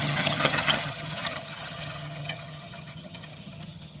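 A cyclocross bike passes close on a dirt and gravel path, its tyres crunching and crackling over loose stones, then fades as it rides away.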